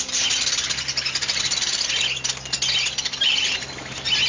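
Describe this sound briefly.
A flock of cockatiels and other small parrots chirping and squawking, a dense run of quick, sharp calls.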